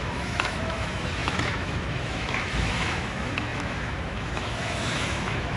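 Ice hockey rink noise: a steady rumble of arena ambience with a few sharp clacks, typical of sticks and puck on the ice, scattered through it.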